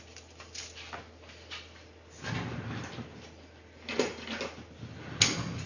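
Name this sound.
aluminium foil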